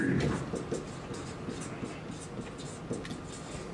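Marker pen writing on a flip-chart pad: a run of short, quiet strokes across the paper.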